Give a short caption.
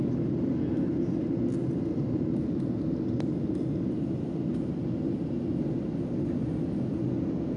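Steady, loud cabin roar inside a Boeing 737-700 in flight: its CFM56-7 turbofan engines and the airflow past the fuselage, heard from a window seat over the wing.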